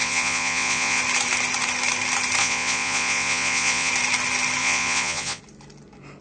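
BlendJet 2 portable blender running with a steady motor whir as it blends a drink with frozen fruit pieces, then cutting off about five seconds in.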